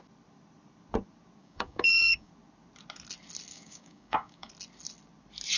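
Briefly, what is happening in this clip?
Handling sounds of a clear plastic lip gloss tube being rinsed and refilled.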